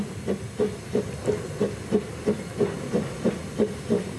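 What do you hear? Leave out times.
George England 0-4-0 saddle-tank steam locomotive 'Prince' working hard with a train, its exhaust chuffing in a rapid, even beat over hissing steam.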